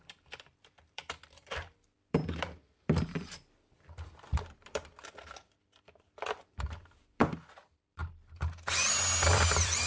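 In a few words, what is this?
power driver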